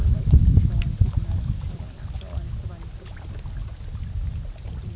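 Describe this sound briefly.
Steady low rumble of wind on the microphone.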